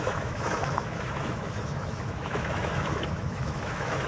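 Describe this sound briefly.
Harbour water lapping and wind in gusts on the microphone, over the steady low hum of a boat engine running out on the water.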